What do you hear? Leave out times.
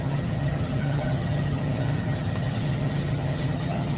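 Steady low hum and rumble of supermarket background noise, such as refrigerated cases and air handling.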